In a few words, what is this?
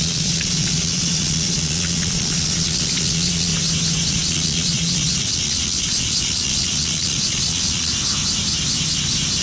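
insects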